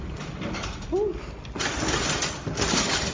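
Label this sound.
handling noise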